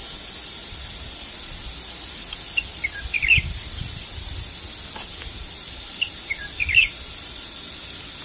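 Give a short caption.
A steady high-pitched insect drone, with many short bird chirps scattered through it and a few brief low rumbles.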